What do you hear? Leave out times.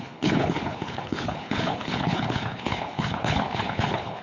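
Ground-level firecracker battery going off.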